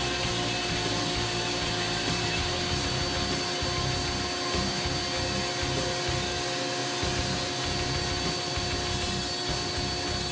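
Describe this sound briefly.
Foredom flex-shaft rotary tool running with a carbide burr grinding into white cedar, over the steady drone of a dust-collector vacuum; the motors hum steadily while the cutting rasps unevenly underneath.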